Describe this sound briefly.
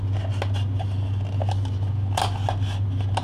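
Something being cut by hand: scattered light clicks and snips.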